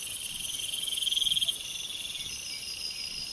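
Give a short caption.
Crickets and other insects chirping in a field.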